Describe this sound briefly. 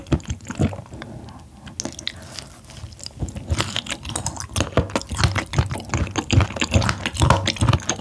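Close-up chewing of abalone: a rapid, dense run of wet mouth clicks and squelches.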